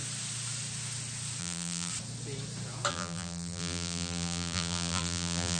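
Food sizzling and frying on a steel teppanyaki griddle while metal spatulas stir and toss it: a steady hiss over a low hum, with a few light scrapes and clicks.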